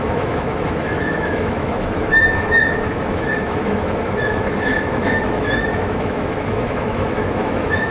essen hbf - rolltreppe, ausgang hachestr.
rolltreppe, ausgang hachestr.